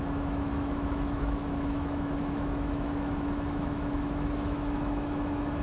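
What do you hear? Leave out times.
On board a Volvo B7TL East Lancs Vyking double-decker bus: its engine and running gear under a steady, vacuum-cleaner-like "hoover" whine that rises slowly in pitch.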